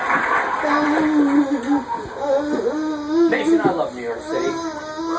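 A toddler whimpering and crying, in long drawn-out notes that waver up and down, starting about half a second in.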